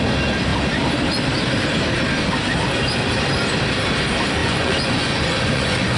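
Freight train tank cars rolling past, a steady rumble of steel wheels on rail.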